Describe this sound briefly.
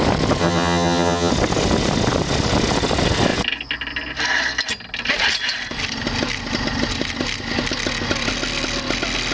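The Bluebird ultralight's 16-horsepower paramotor engine running at low throttle with a rapid, jackhammer-like chugging, settling into a steadier run.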